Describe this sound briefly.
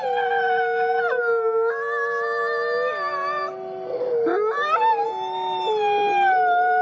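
Gray wolf howling while lying down, with other wolves' howls overlapping in a chorus.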